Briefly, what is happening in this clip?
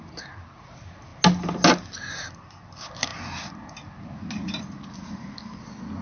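Handling noise as an LED off-road spotlight is unpacked and turned in the hand.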